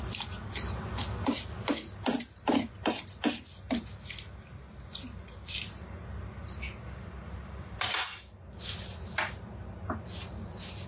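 Wooden spatula stirring a thick bean stew in a Thermomix's stainless steel bowl: scraping, with a quick run of sharp knocks against the bowl and one louder knock later on.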